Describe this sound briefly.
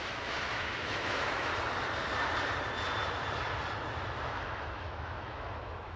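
A fixed-wing airplane flying past.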